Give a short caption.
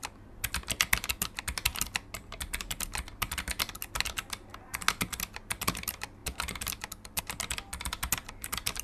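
Typing on a Meetion MK80 low-profile mechanical keyboard with clicky blue switches: a fast, dense run of sharp key clicks.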